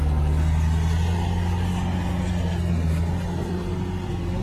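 A Range Rover's engine running steadily at low revs as the vehicle crawls up a sandy off-road slope, a steady low hum.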